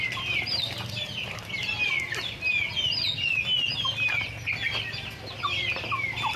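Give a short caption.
A flock of chickens calling continuously: many quick, high, downward-sliding peeping chirps over fainter low clucks. A few short sharp taps come through.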